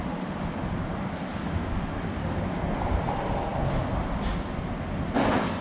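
Steady low background rumble, with a single sharp thump about five and a half seconds in.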